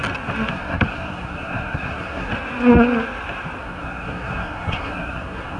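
Honeybees buzzing steadily over the open top bars of the hive, with a louder buzz for about half a second midway. A single sharp tap about half a second in.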